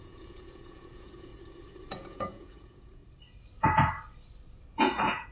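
Bacon frying in a pan: a faint steady sizzle, with two louder scrapes and clatters of a utensil in the pan in the second half.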